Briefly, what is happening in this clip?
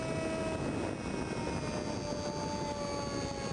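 Jeweller's rotary tool with a small bur, running against a cast silver ring to grind and finish it. Its whine sweeps down and back up in pitch several times.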